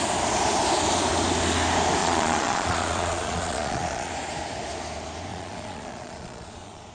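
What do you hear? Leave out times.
A vehicle passing by.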